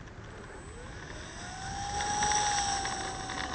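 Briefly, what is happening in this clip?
Electric motor of an E-flite P-47 Thunderbolt RC model plane whining at low throttle as it rolls out and taxis.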